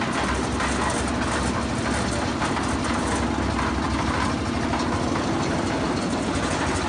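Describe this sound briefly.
The concrete mixer's diesel engine running steadily at a constant speed, with a rapid knocking beat.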